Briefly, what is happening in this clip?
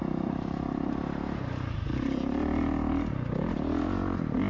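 Honda CRF four-stroke motocross bike engine running under load as it is ridden.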